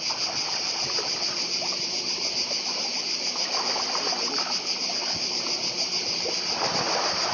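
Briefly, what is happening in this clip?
Cicadas chorusing in a continuous high-pitched drone, over small waves lapping and washing against a rocky pebble shore.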